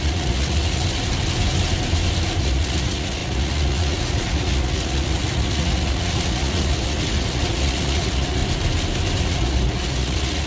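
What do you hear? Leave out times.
Steady road noise inside a Tesla electric car driving in heavy rain: tyres hissing on the wet road and spray from the road, over a deep steady rumble with a faint hum.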